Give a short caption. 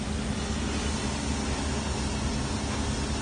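Steady background hum and hiss with a constant low tone and no distinct events.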